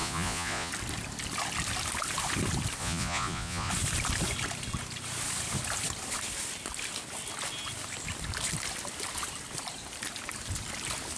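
Shallow muddy water splashing and sloshing inside a fine-mesh nylon fishing net as it is hauled in, with many small irregular splashes from fish churning the water in the gathered net.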